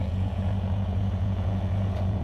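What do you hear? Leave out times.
Single-engine propeller plane running on the ground, a loud, steady low drone that doesn't change.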